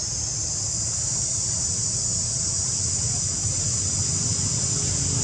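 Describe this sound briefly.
Insect chorus droning steadily at a high pitch, with a low steady rumble underneath.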